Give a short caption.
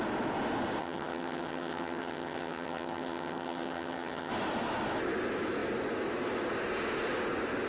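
AV-8B Harrier II's Pegasus turbofan jet engine running loud and steady as the jet hovers and flies off.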